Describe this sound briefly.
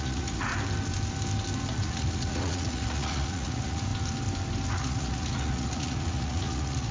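A wok of sauce cooking over a gas wok burner.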